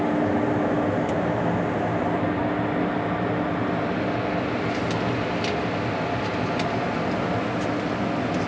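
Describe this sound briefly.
Indian Railways electric locomotive running, heard from inside its cab.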